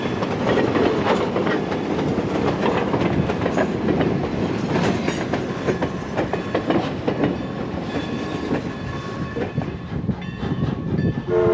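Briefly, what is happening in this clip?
Steam locomotive No. 11 of the Everett Railroad blowing its several-note steam whistle in a long blast with a brief break, sounding for a road grade crossing as it works past.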